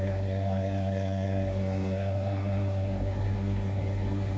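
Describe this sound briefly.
Komatsu hydraulic excavator's diesel engine running under digging load, a steady low hum that swells and eases as the machine works.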